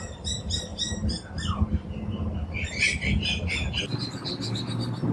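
Animal chirping: quick series of short high notes, about four a second, with a louder cluster midway, over a low steady rumble.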